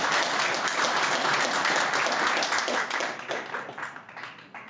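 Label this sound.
applause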